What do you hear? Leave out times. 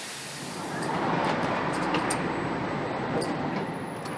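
Engine-plant machinery noise.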